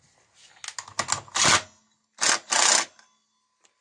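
Metal clicking and rasping as a lock washer and nut go onto the clutch hub of a Kinetic moped: a few sharp clicks, then three short, loud rasping bursts.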